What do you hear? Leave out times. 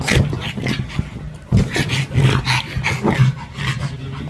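Pug making a quick string of short sounds.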